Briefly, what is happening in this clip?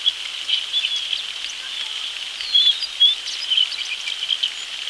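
Outdoor pond ambience in rain: a steady hiss of rainfall under a constant high-pitched drone, with many short bird chirps and calls scattered through it.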